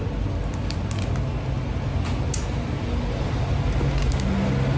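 Plastic snack bag crinkling in the hand as it is held up and moved, a few short crackles over a steady low hum.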